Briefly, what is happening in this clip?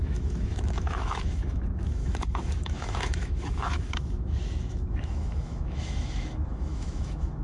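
Scraping and rustling from cut-shad bait and a fishing rig being handled, and from movement through dry leaves and grass, over a steady low rumble.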